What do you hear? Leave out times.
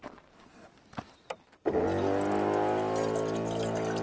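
Light clicks and rustles of packets being handled, with two short bird chirps.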